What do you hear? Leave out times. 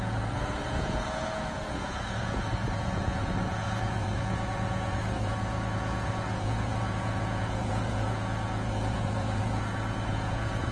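Diesel power pack of a Mammoet self-propelled trailer running with a steady low hum and a whine from its drive.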